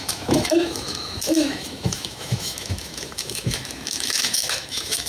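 Foil Pokémon booster-pack wrapper crinkling and being torn open, with scattered light clicks from handling the pack and cards. The crackling is heaviest near the end.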